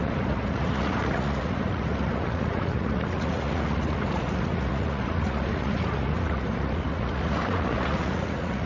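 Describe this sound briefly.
Diesel engine of a small coastal general cargo ship under way, a steady low drone, over wind and water noise.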